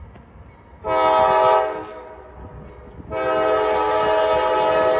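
Nathan K5LA five-chime air horn on a CSX CM44AC locomotive sounding two blasts: a short one about half a second in, then a long one of nearly three seconds. Under the horn runs the low rumble of the approaching freight train.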